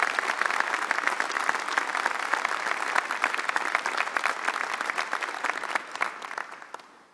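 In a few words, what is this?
applause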